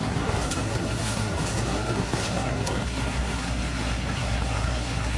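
Heavy diesel engines of road-paving machinery, a dump truck and an asphalt paver, running steadily with a deep low hum; the engine sound shifts deeper and stronger about two and a half seconds in.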